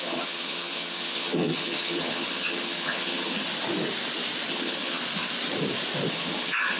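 Tofu frying in oil in a pan, a steady sizzle. A few soft knocks and light clicks sound over it now and then.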